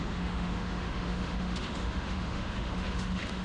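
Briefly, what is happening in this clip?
Road traffic: motor vehicles running and passing with a low engine drone under road noise. The sound changes abruptly a few times.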